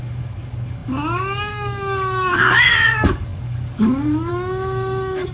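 A domestic cat meowing in two long, drawn-out calls, each rising at the start and then held. The first ends in a louder, rougher cry, with a sharp knock just after it. A steady low hum runs underneath.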